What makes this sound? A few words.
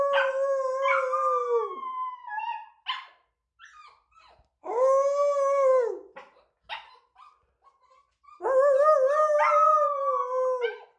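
dog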